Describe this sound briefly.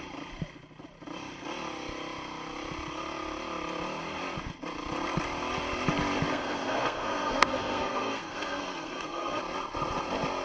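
Dirt bike engine being ridden hard, revving up and down as the throttle is opened and chopped, with a few brief drops off the throttle and occasional sharp knocks from the bike.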